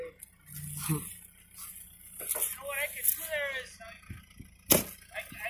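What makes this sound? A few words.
reversing alarm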